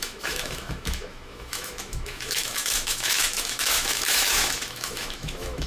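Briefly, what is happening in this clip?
Foil wrappers of Panini Donruss Soccer trading-card packs crinkling as they are handled and opened.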